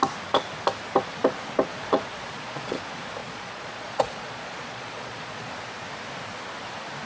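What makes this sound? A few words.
wood striking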